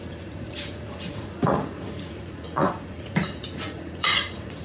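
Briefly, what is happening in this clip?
Spoon and fork clinking and scraping against a plate while eating, in irregular sharp clicks, some louder knocks among them.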